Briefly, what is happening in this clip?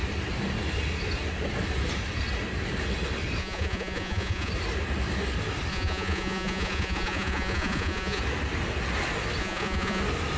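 Loaded oil tank cars of a freight train rolling past, their steel wheels on the rails making a steady, loud rumble.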